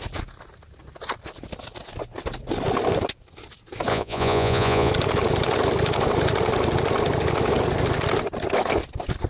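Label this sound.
sewing machine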